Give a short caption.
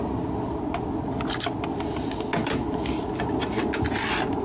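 Irregular clicks and taps as transmission solenoids are wriggled and popped out of the valve body of a W5A580 (Mercedes 722.6) automatic transmission, over a steady low hum.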